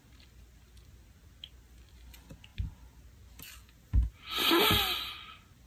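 A woman's breathy sigh of about a second, coming after faint small mouth clicks and two soft low thumps.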